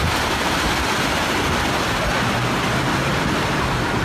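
Wind on the microphone and small waves washing onto a sandy lake shore, making a steady, even noise.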